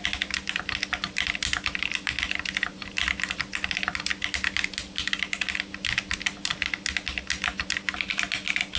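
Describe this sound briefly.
Continuous fast typing on a Monsgeek M1 mechanical keyboard with stock Akko linear silver switches, lubed stabilizers and no switch foam: first Akko CS Crystal Silver switches.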